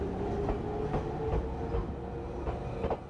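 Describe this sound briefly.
Level-crossing warning alarm sounding while an electric train approaches.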